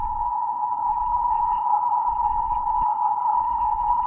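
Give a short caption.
Emergency Alert System weather alert from a TV: three short buzzing data bursts.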